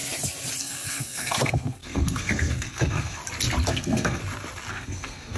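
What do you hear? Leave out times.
Baby bathwater splashing, with wet rubbing as a hand lathers shampoo into a baby's hair.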